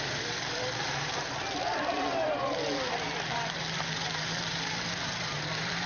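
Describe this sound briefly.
Several demolition derby cars' engines running and revving together in a steady, noisy din, with crowd voices calling out over it.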